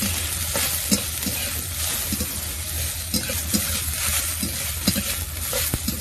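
Parboiled leafy greens sizzling in hot oil in a metal kadai. A metal spatula stirs and turns them, scraping the pan about twice a second.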